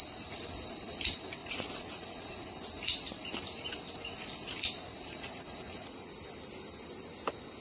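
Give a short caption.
Steady high-pitched insect chorus of crickets or cicadas.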